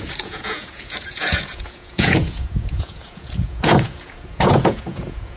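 Sawn firewood logs being handled: three heavy wooden thunks, about one and a half, three and a half and four and a half seconds in, with lighter knocks and rustling between them.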